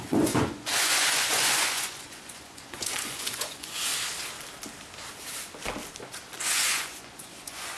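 A plastic-wrapped cardboard box being handled and turned over on a wooden table: crinkling rustles of the plastic wrap in several short bursts, with a thump about half a second in.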